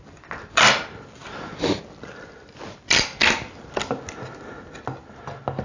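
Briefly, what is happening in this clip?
Hunks of Osage orange belly wood cracking and tearing off a bow stave as a hatchet blade pries them loose between sawn slots. Irregular sharp cracks and splintering.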